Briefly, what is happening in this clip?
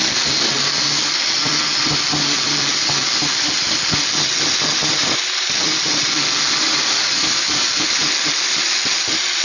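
A quieter steady hum.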